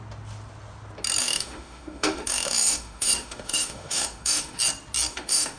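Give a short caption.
Socket ratchet clicking as it spins a motorcycle's front axle nut off.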